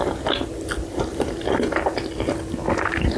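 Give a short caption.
A person chewing and biting food close to the microphone.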